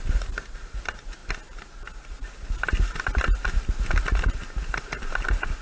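Mountain bike rattling and clicking over a rough dirt singletrack, with a low rumble of tyres on the trail. The knocks are sparse at first and come thick and fast from about two and a half seconds in.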